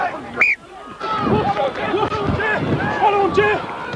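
Men's voices shouting calls one after another, with a short lull about a second in.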